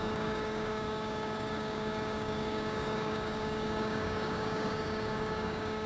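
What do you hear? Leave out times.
Turnigy L2210-1400 brushless electric motor spinning an Airscrew 6x4 propeller on a Dynam Hawk Sky RC plane, heard up close from the plane's onboard camera.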